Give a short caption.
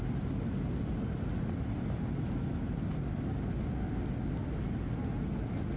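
Steady low rumble inside a jet airliner's cabin as it rolls along a wet runway after landing.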